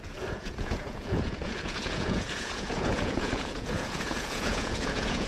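Mountain bike descending a dirt trail at speed: continuous rumble of knobbly tyres on packed dirt with the rattle and clatter of the bike over bumps, and a heavier jolt about a second in.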